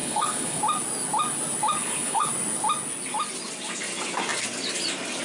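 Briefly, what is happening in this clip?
White-breasted waterhen (ruak-ruak) giving its monotonous call.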